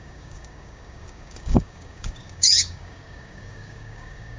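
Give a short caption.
Female papa-capim (yellow-bellied seedeater) calls.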